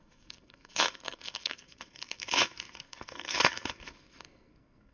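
Foil wrapper of a Panini Chronicles basketball card pack being torn open and crinkled, in three loud rustling bursts about a second and a half apart amid lighter crackling.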